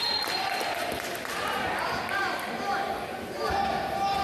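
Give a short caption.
Basketball game in an echoing gym: a ball dribbled and bouncing on the hardwood court, with indistinct voices of players and spectators.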